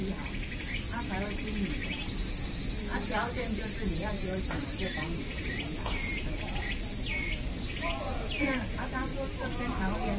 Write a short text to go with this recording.
Two women are sharing religion, There are people playing badminton nearby, Birds, Sony PCM D50 + Soundman OKM II